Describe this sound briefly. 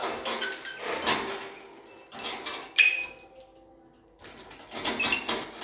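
Budgerigar in its cage chattering in four scratchy bursts, with a few short high chirps among them.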